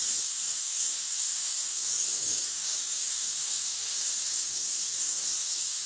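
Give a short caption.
Compressed air hissing steadily from a gravity-feed spray gun, blown over a freshly sprayed primer coat to flash it off until it turns matte and is ready for the next coat. The hiss swells and eases slightly as the gun moves.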